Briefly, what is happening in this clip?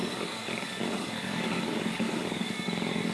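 Electric hand mixer running steadily with a motor whine, its twin beaters whipping egg whites in a plastic bowl into a thick foam.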